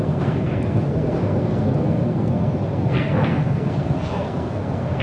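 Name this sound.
room tone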